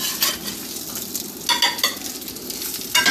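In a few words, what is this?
frying food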